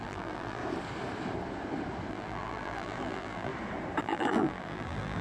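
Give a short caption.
Outdoor ambience: a steady background rumble with scattered bird calls, ducks quacking among them, and a few sharp knocks.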